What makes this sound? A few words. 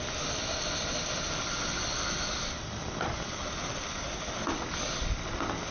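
toy motor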